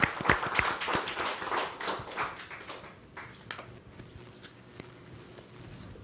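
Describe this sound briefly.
Audience applauding.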